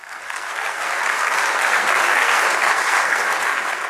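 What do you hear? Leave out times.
Audience applauding.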